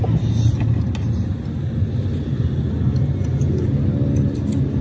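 Light metallic clinks of a long L-shaped wheel brace working the rear-wheel nuts of an old tractor: a few scattered clicks over a steady low rumble.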